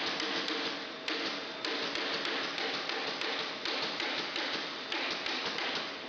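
A quick, uneven series of sharp knocks, about three a second, over a steady machine hiss that fades about five and a half seconds in.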